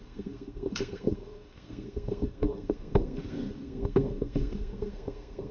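Footsteps and small knocks on a hard floor, irregularly spaced, over a steady low hum.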